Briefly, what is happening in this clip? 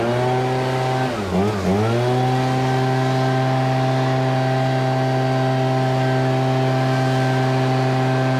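ECHO PB-8010 backpack leaf blower's two-stroke engine running loud at full throttle, with air rushing through the tube.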